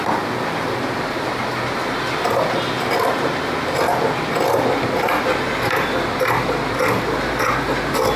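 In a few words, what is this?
scissors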